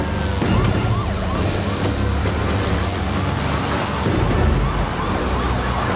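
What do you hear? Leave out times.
Police car sirens, several at once, wailing and yelping over one another in rising and falling sweeps, over the low rumble of car engines.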